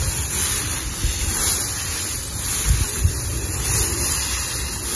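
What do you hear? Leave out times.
Tall grass swishing against legs in a steady walking rhythm as people wade through it, over the low rumble of wind on the microphone.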